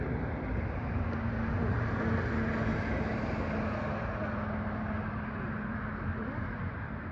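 A steady engine drone whose low hum fades about halfway through.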